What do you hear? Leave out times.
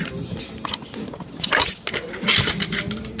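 Handling noise from a phone being picked up and moved by hand: rubbing and clicks on its microphone.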